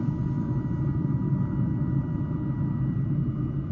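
Steady low rumble with a faint, steady high hum above it and no distinct knocks or other events.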